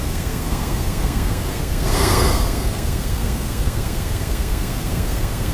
Soundscapes > Indoors
The sound of a man breathing while deep sleeping in REM phase.
breathing, sleep, sleeping